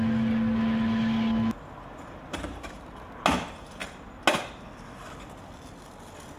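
A loud, steady machine hum at one constant pitch cuts off abruptly about one and a half seconds in. Then a stunt scooter lands hard on concrete after a drop off a ledge: a sharp impact about three seconds in, a second loud clack about a second later, with lighter knocks around them.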